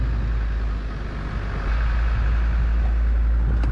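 Land Rover engine heard from inside the cab, running steadily as the vehicle is driven. About a second in, the engine note drops briefly, then picks back up.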